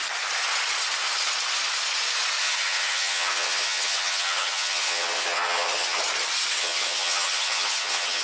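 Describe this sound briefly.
Hydraulic concrete crusher on a Cat 345C L excavator biting into a reinforced concrete silo wall: crunching, crumbling concrete with scattered sharp cracks and falling rubble.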